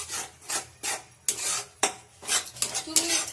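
Steel spatula scraping and stirring a thick masala paste around a metal kadhai, in quick repeated strokes two or three a second.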